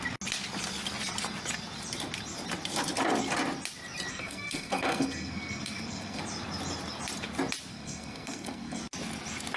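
Lump charcoal burning in a grill, crackling with irregular sharp pops as it catches. Birds chirp faintly in the background.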